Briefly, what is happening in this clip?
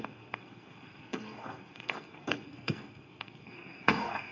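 Metal ladle stirring sliced onions in oil in a steel wok: irregular clinks and scrapes of the ladle against the pan over a faint sizzle.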